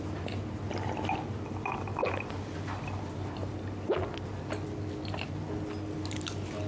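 Close-miked chewing and mouth sounds of a person eating, with a few sharp clicks and knocks, the loudest about two seconds in and another about four seconds in.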